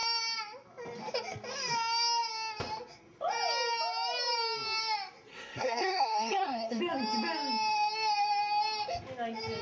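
Baby of about one year crying in long, high wails: four drawn-out cries of one to three seconds each, with short breaths between them.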